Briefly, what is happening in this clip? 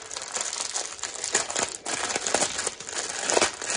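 Clear plastic bag of packaged square diamond-painting drills crinkling as it is handled and turned over, a continuous irregular crackle of many small sharp rustles.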